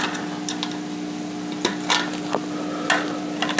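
Small clicks and taps of a power plug and its cable being handled and connected to an Arduino board, with one sharper click about two and a half seconds in, over a faint steady hum.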